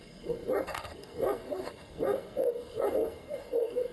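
A guard dog barks over and over, about two short barks a second. There is a single sharp click about a second in.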